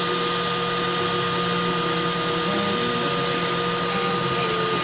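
Homemade 3D printer running a print: its stepper motors whine at held pitches that jump to new pitches as the print head changes moves, about three seconds in and again near the end. A steady high tone and a hiss run underneath.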